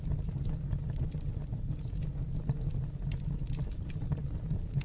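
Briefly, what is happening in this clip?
Wood fire burning: a steady low rumble with sharp crackles scattered through it.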